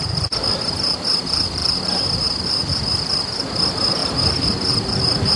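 An insect trilling steadily at a high pitch, with a low rumble underneath.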